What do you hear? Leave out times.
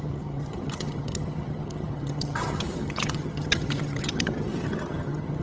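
Plastic food packaging crinkling and crackling in the hands, with small clicks of a metal spoon on a ceramic bowl as chili paste is squeezed out.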